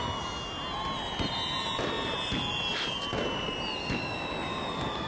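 Fireworks going off: long, slowly falling whistles over a string of sharp cracks and pops, roughly one every half second to a second.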